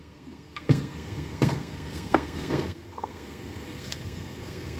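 Wooden spoon knocking and scraping against a nonstick karahi while stirring whole spices in hot oil: about four sharp knocks in the first three seconds, then only a faint steady hiss.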